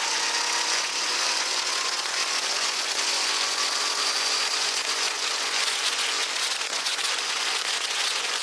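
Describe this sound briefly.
Rental go-kart engine running at racing speed. Its pitch falls and climbs again as the kart slows for corners and accelerates out of them.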